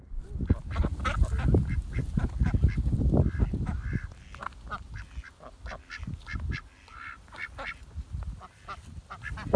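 Domestic ducks quacking, many short calls one after another, over a low rumble of wind on the microphone that swells into a louder rush near the end.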